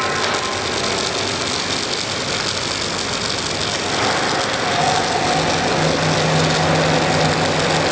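Robotic wire-fed (MIG) welding arc crackling and hissing steadily. About four seconds in, a steady low machine hum joins it.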